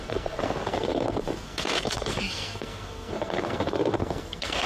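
Aggressive inline skate wheels rattling over rough concrete, with sharp clacks of the skates striking hard surfaces about two seconds in and again near the end.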